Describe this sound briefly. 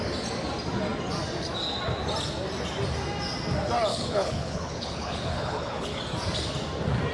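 Basketball game sound in a large gym: a ball bouncing on the hardwood court, with indistinct chatter from the crowd and players all through, and a few brief high squeaks or whistles.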